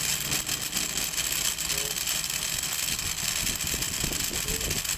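Coil winding machine running steadily, winding wire onto the 500-turn starting coil of an electric motor's stator.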